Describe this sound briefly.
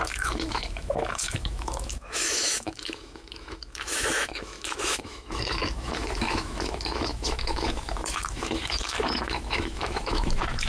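Close-miked eating: irregular bites and chewing with crunchy, crackling sounds.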